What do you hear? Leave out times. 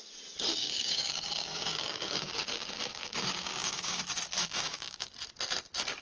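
Paper and plastic packaging being unwrapped by hand from around a clear acrylic lamp panel: a run of quick crinkles and crackles.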